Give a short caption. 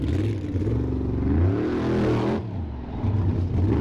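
Monster truck engine revving hard again and again, its pitch climbing and falling as the truck accelerates and launches over a row of crushed cars, with several sharp bangs from the truck landing and hitting.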